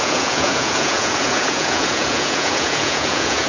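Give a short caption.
Water pouring down a small concrete outlet, a loud steady rush.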